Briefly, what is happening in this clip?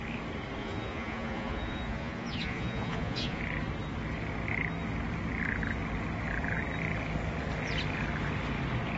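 Frogs in the flooded rice paddies calling over and over, short repeated croaks, with a few brief bird chirps. Beneath them runs a steady low hum.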